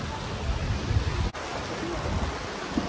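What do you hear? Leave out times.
Wind buffeting a phone microphone outdoors, a steady low rumble.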